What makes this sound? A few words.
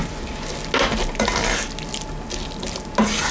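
spatula stirring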